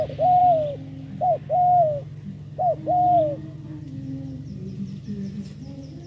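Spotted dove cooing: four two-part coos, each a short note followed by a longer arched one, then a few softer, lower notes.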